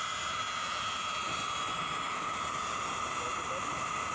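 FiAir handheld electric air blower running steadily: an even whine with a rush of air, blowing onto burning Stump Chunks in a fire pit to fan the flames so the wood catches.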